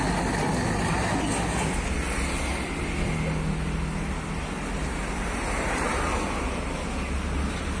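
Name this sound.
truck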